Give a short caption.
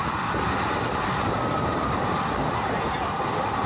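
Steady rush of breaking sea surf, with wind on the microphone.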